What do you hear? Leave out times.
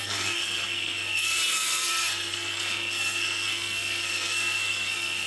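A 1¾ horsepower table saw runs steadily with a constant whine while a crosscut sled carries a wooden board through the spinning blade.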